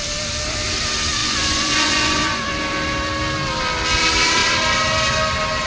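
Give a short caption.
YXZNRC F09 Black Hawk RC helicopter in flight: a whine from its electric motors and rotors, the pitch wavering with the throttle.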